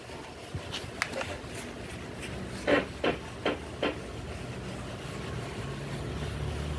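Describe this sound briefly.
Handling noise: light knocks and taps as a hand moves over the paper and the phone is handled.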